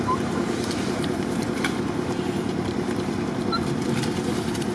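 Outdoor ambience with a steady low hum from an unseen source, light rustling and clicks in dry leaves, and two brief faint high chirps.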